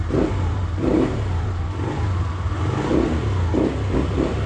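Kymco Easy 100 scooter's 100 cc four-stroke engine running just after being started on freshly changed 10W-50 oil, idling with short throttle blips about once a second.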